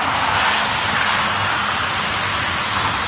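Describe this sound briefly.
Motorway traffic passing at a distance: a steady wash of tyre and engine noise that swells and eases as cars go by.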